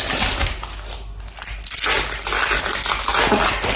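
Thin plastic packaging crinkling as processed cheese slices are handled in their packet and a slice is peeled off its clear film. The crackling is irregular and gets louder and busier from about one and a half seconds in.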